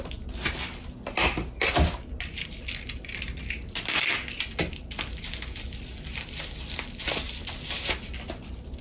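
Plastic wrapping being torn and crinkled off a candle. There are sharp rips about one and a half seconds in, a louder one near the middle, and quieter rustling and crackling between them.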